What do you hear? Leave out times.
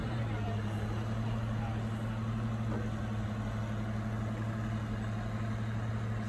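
Oliver 1655 tractor engine running at a steady speed with a constant low hum, no revving, while hooked to the pulling sled.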